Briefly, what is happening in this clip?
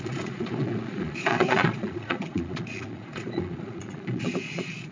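A fishing reel's gears ticking and clicking as line is wound in, over a Mercury outboard motor running steadily.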